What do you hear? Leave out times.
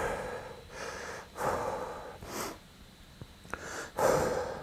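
A man's faint, rhythmic breathing under exertion, alternating breaths in and out at an even pace.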